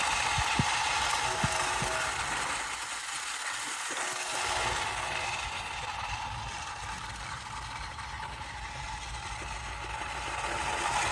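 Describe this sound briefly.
Hobby-grade RC dump truck's electric drive motor and gears whirring as it drives over asphalt, with a faint steady whine.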